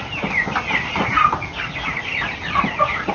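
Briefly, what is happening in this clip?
A flock of young chickens in a brooder, peeping constantly in many overlapping short, high, falling cheeps.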